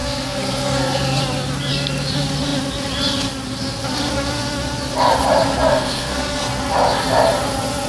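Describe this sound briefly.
Honeybees buzzing steadily at the flower, a low hum with several brief louder swells as bees fly close past.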